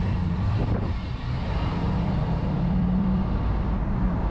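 Open-sided tour vehicle driving along a road: its engine hums steadily under wind and road rumble, the engine note climbing a little around the middle and easing off near the end.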